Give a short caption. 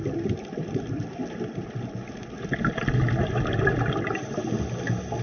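A scuba diver breathing through a regulator, heard underwater.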